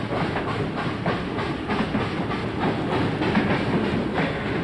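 Southern Pacific Daylight steam passenger train passing close by, its wheels clicking over the rail joints in a quick, even rhythm over a steady rumble.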